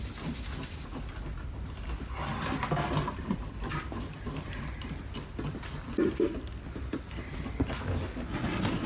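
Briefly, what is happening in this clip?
Granular bonsai soil being poured from a metal soil scoop into a shallow bonsai pot and worked in with a chopstick: a run of small, irregular gritty ticks and patters.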